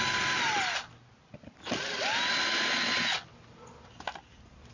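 Milwaukee M12 cordless drill/driver spinning in two short runs to back out the outlet's two Phillips mounting screws, its whine rising in pitch as it spins up and dropping as it stops. Sharp clicks come between and after the runs.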